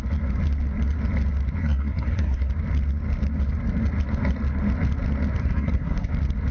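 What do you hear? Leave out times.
Wind buffeting a bike-mounted action camera's microphone during a road bike ride, a loud, steady low rumble mixed with tyre noise on tarmac.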